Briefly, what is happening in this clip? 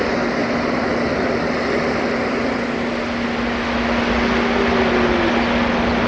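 060-DA (LDE2100) diesel-electric locomotive with its Sulzer engine running as it approaches hauling a freight train: a steady drone over outdoor noise.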